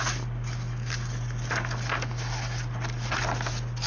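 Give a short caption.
Paper pages of a picture book rustling and crinkling as the book is handled and a page is turned, over a steady low hum.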